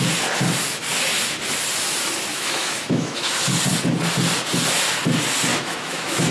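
Cloth rag rubbing over a pine cabinet in repeated back-and-forth strokes, wiping on a polyurethane finish.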